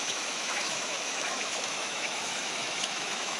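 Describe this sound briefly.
Shallow river rushing steadily over rocks in small rapids, a constant watery hiss, with a couple of brief low thumps.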